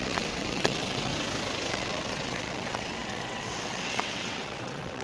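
Steady low rumble of a motor vehicle running nearby, with a few short sharp clicks on top, the loudest a little under a second in and another about four seconds in.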